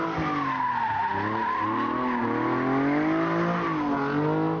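Car sliding sideways in a drift: tires squealing without a break while the engine's revs swing up and down at high rpm.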